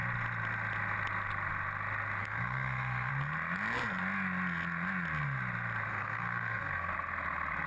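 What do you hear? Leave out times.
Dirt bike engine running under way, its pitch rising and falling with the throttle.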